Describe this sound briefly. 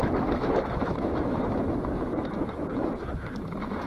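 Mountain bike rolling along a dirt trail: tyre noise with small rattles and clicks from the bike, and wind on the microphone.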